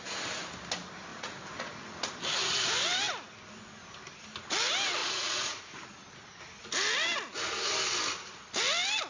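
Pneumatic screwdriver running in five short bursts, each a hiss of exhaust air with a whine that rises and then falls, as it backs screws out of an LED warning bar's housing. Light clicks and handling knocks come between the bursts.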